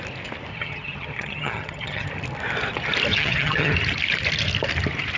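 Shallow water sloshing and splashing around hands, with a busier run of small splashes and trickles from about three seconds in, over a low steady rumble.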